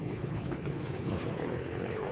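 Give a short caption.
A motor vehicle engine running steadily close by, a low even hum, with a few sharp clicks over it.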